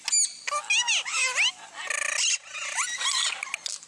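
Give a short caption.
Parrots chattering: a run of sharp clicks.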